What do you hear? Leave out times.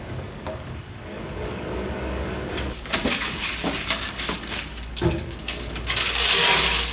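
Scattered light knocks, taps and scrapes on the wooden board and glass tank of a homemade mouse trap, with a few louder knocks among them.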